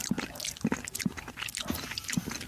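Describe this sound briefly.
A kitten chewing and smacking on chunks of wet cat food.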